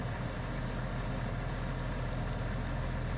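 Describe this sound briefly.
Large diesel tractor engines of a John Deere and a Steyr 6225 running steadily, a deep even engine note with no revving.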